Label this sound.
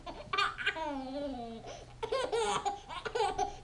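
baby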